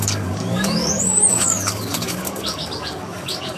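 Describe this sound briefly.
Bird calls.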